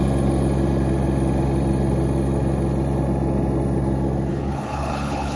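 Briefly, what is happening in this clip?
John Deere F935 front mower's three-cylinder 878cc Yanmar diesel engine running steadily while mowing ryegrass.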